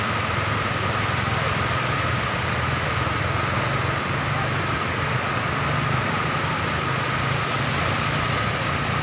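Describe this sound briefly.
Floodwater pouring over the broken edge of a road in a wide cascade, a steady rushing noise throughout.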